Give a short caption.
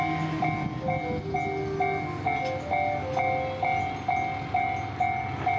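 Diesel sightseeing train running past.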